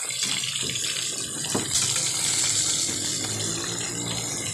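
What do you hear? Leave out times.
Pork chops sizzling steadily in hot oil in a frying pan.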